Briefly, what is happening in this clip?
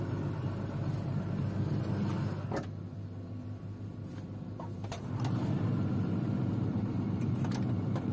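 Tractor engine running steadily.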